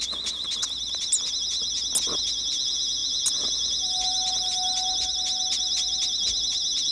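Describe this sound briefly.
Two continuous high-pitched trills hold steady pitches throughout.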